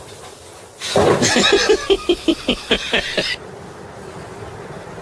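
A person laughing in a quick run of about ten short 'ha' pulses. It starts about a second in and is cut off abruptly partway through.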